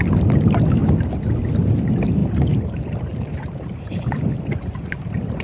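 Low, gusting rumble of wind on the microphone, heavier in the first three seconds and easing after, with a few faint ticks.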